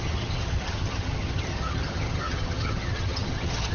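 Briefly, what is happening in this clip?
Spring woodland ambience: wild birds calling with short sweeping notes and a brief run of repeated notes, over a steady low rumble.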